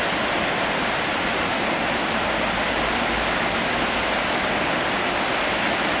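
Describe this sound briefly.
Marmore Falls, a tall tiered waterfall, pouring down just after its water has been released for the opening: a steady, even rushing of falling water with no breaks.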